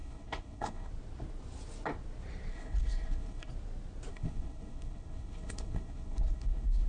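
Trading cards being handled: a few faint, scattered clicks and taps of card stock.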